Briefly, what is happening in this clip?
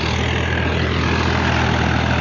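Farm tractor's diesel engine running steadily under load while tilling a flooded paddy field. Its note shifts and sweeps up and down a few times.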